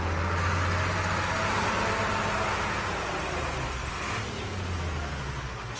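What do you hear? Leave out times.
Heavy diesel earthmoving machine working gravel.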